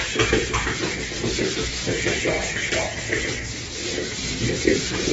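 Handheld whiteboard eraser rubbing back and forth across a whiteboard, faint, in repeated short strokes.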